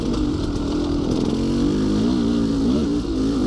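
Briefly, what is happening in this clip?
2016 KTM 200 XC-W dirt bike's two-stroke single-cylinder engine running under way, its pitch rising and falling with the throttle.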